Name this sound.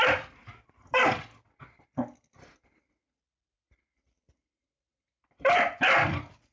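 dog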